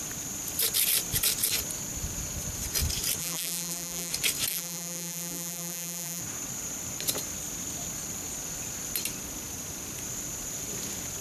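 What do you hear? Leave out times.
Curved billhook knife chopping and scraping roots and soil off a freshly dug elephant foot yam corm: irregular sharp chops.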